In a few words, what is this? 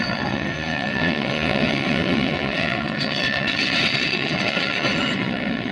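excavator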